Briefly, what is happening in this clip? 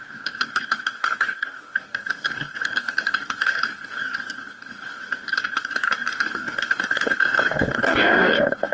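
Paintball markers firing in rapid strings of sharp pops.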